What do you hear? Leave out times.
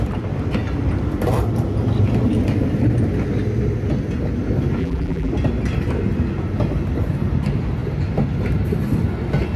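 Diesel locomotive 636 and its work train passing close by: a low engine rumble mixed with the wagons' wheels clacking over the rail joints.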